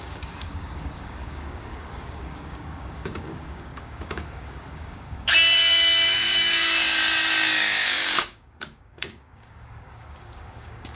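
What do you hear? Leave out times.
A RIDGID 18-volt cordless press tool runs one press cycle, crimping a press fitting onto copper water pipe.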